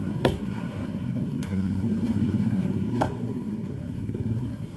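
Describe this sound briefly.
A large knife chopping on a wooden block: a dozen or so sharp, separate chops at irregular intervals.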